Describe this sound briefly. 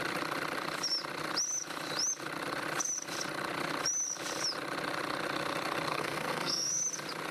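Live steam model locomotive whistle giving a run of short, high toots.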